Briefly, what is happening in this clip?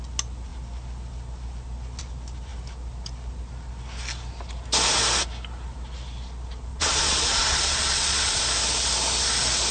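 Gravity-feed airbrush spraying thinned white paint onto a model, a long steady hiss.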